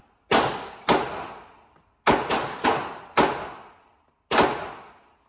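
Six semi-automatic pistol shots, each ringing on in the echo of an indoor range: two shots, a short pause, three in quick succession, then a last one.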